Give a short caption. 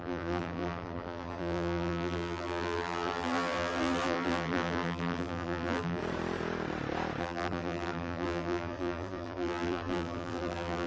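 KTM 450 single-cylinder four-stroke dirt bike engine revving up and down repeatedly while riding over rough dirt, with clattering knocks throughout.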